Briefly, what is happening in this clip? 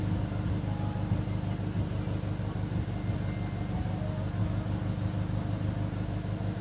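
Toyota HiAce van's engine idling steadily, a low, even running sound with no revving.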